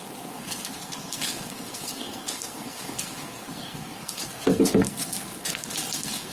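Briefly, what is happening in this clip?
Paws scuffling and crunching on loose gravel as two dogs, an Australian Shepherd and a German Shepherd, tussle in play.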